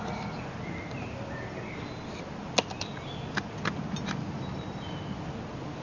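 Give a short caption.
Fixed-blade knife cutting a rectangular recess into a small piece of wood.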